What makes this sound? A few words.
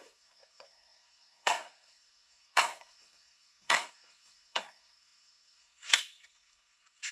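wood chopping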